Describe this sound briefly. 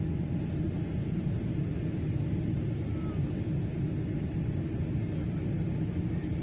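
Jet airliner cabin noise heard from a window seat: the steady low rumble of the engines and airflow, with a faint steady whine above it.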